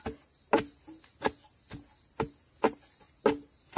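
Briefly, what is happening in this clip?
Steady high-pitched chorus of crickets.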